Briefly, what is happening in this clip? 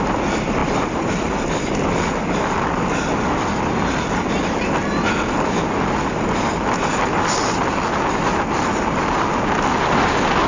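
Steady rush of wind on the microphone, mixed with road noise, from a camera moving at riding speed.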